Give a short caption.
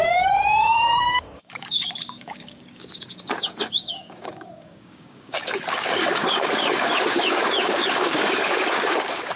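A police siren wails in rising and falling sweeps.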